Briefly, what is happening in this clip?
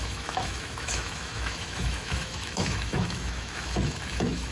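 Shrimp frying in butter, cream and garlic in a metal wok, sizzling steadily as a metal spatula stirs them, with scattered clicks and scrapes of the spatula against the pan.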